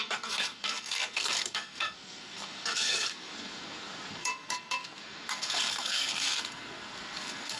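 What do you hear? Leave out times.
Steel bricklaying trowel working mortar on concrete blocks: repeated short scrapes and metallic clinks as mortar is spread, cut off and blocks are tapped down, at an irregular pace.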